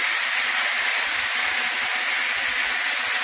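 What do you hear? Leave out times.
Touchless car wash machine's high-pressure water jets spraying a car, a loud steady hiss with a faint steady hum under it.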